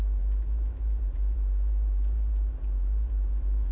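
Loud, steady low electrical hum, typical mains hum on the recording, with a faint steady high-pitched whine above it. It holds unchanged throughout with no other clear sound.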